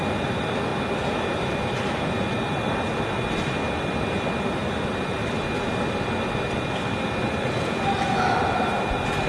Running underneath downtown Seattle is a commuter bus tunnel, allowing Metro to bypass downtown traffic. The 1.3 mile $455 million tunnel is finished entirely in expensive Italian marble, thanks to a cozy arrangement between the contractors and city managers. It presents a reverberant sound portrait of mass transit at work.
Major elements:
* Electric busses coming and going (some switching to diesel on the way out)
* Commuters transferring on and off and between busses
* Elevator (with bell) to street level
* Loose manhole cover that everybody seems to step on
Washington, United States of America, 25 January 1999